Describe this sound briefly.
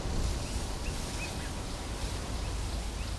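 Short bird chirps here and there over a steady low rumbling noise.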